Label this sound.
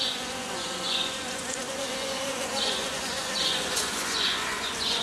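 honeybees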